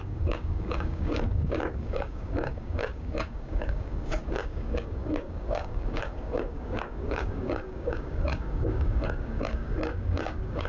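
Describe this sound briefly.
Close-miked chewing of uncooked basmati rice grains.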